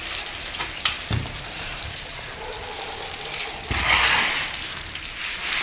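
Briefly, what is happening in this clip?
Kadhi bubbling and sizzling faintly in a kadhai over a wood fire, with two dull knocks.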